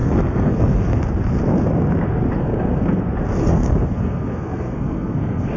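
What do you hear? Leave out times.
Wind buffeting the camera's microphone: a loud, uneven low rumble that swells and eases.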